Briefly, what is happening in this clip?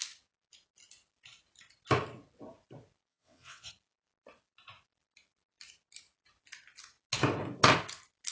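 Plastic K'nex pieces clicking and rattling as they are handled and snapped together, a string of small irregular clicks.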